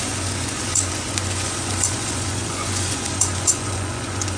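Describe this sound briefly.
Black fried rice with kimchi and seafood sizzling in a frying pan while it is stirred with a spatula.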